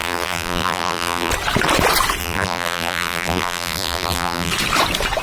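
Footsteps wading through a shallow stream over stones and wet leaves, with irregular splashes and sloshing water.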